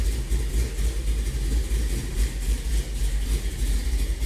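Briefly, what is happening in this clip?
Cammed 5.7 Hemi V8 in a 1997 Dodge Ram 1500 pickup, running at idle with a choppy, uneven rumble from its aggressive camshaft.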